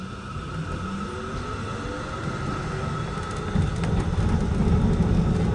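Standing Frankfurt S-Wagen tram with its electrical equipment giving a steady high whine over a low rumble. A faint tone rises briefly about two seconds in, and the rumble grows louder from about four seconds in.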